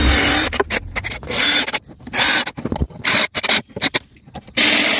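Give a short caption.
Makita cordless drill boring into wooden boards in many short bursts that start and stop abruptly.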